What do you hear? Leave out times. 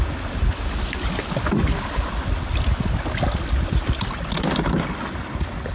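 Kayak being paddled.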